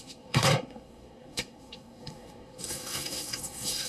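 A few sharp clicks and a short clack in the first second or so from scissors being worked, then soft rustling from about three seconds in as artificial flowers and picks are handled in the basket.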